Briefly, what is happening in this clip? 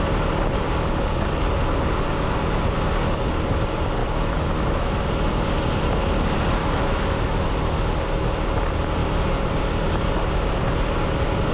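Motorcycle engine running steadily at an even road speed, with tyre and wind noise; the engine note holds one pitch with no revving or gear changes.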